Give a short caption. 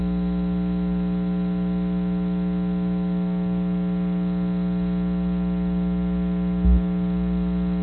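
Steady electrical mains hum with a stack of buzzing overtones, on a broadcast capture whose programme feed has dropped out.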